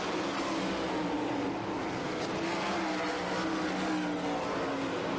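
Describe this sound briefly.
A field of 410 sprint cars racing, their 410-cubic-inch methanol-fuelled V8s running loud and without a break. The engine notes rise and fall as the cars pass and work through the turns.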